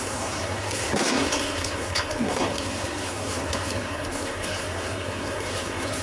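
Sauce-glazed thick deep-fried tofu (atsuage) and green onion sizzling steadily in a frying pan while being stirred with a wooden spatula. There is one sharp, loud scrape of the spatula on the pan about a second in, followed by a few lighter taps.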